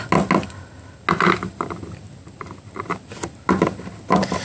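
Light, irregular taps and clicks of a small plastic toy figure being hopped and set down on a hard tabletop, about a dozen short taps in all.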